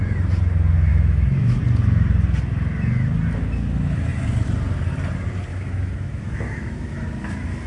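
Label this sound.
motor vehicle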